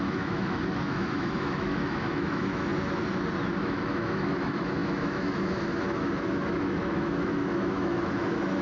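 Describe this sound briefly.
Beechcraft Super King Air B200GT's twin Pratt & Whitney PT6A turboprop engines and propellers running at taxi power, a loud, steady drone with a layered hum of several tones over a hiss as the aircraft taxis toward the listener.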